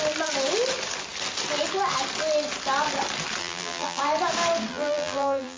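Gift-wrapping paper crinkling and rustling as a present is unwrapped, loudest right at the start, with voices talking over it.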